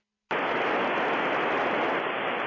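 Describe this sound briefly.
FM receiver static: a steady, loud hiss from an Icom IC-746PRO tuned to the International Space Station's 2 m downlink with no voice on the channel.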